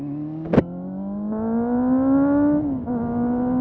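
Honda CB400 inline-four motorcycle engine, through Ixil aftermarket silencers, accelerating hard. Its pitch rises steadily for about two and a half seconds, drops at an upshift near three seconds, then holds steady. A sharp click under a second in is the loudest single sound.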